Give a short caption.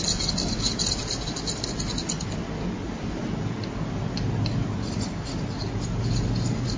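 Crackling sizzle of hot flux and solder as a soldering iron tip works along the leads of a surface-mount chip. The crackle comes in two spells.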